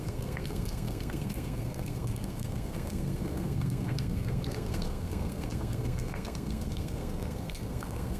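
A cat chewing and biting broccoli florets off a plate: faint, irregular small clicks and crunches.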